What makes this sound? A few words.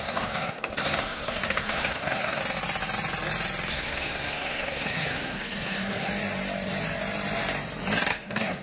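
motorcycle engine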